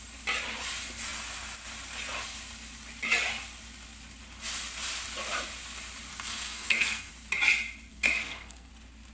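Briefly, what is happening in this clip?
Fried noodles and vegetables sizzling in a hot wok while a metal spatula stirs and tosses them, with repeated scrapes and clanks of the spatula against the wok.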